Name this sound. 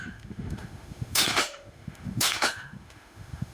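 rifle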